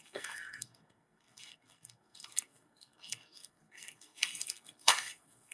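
Black plastic bag rustling and crinkling in short scattered bursts as it is folded and pressed flat by hand, with one sharper crinkle about five seconds in.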